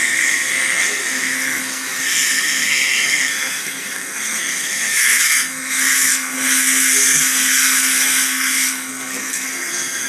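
Dental equipment hissing at the patient's mouth: the air of a suction tip or air syringe, swelling louder in stretches about two, five and six and a half seconds in, then easing off.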